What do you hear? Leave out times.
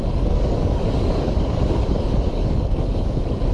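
Steady wind rush and buffeting on the microphone while riding a 2006 Suzuki DR650SE at road speed, with the bike's single-cylinder engine running underneath at an even pace.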